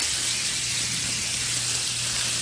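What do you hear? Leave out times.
Water spraying in a steady hiss onto leafy plants and mulch, with a few soft knocks now and then.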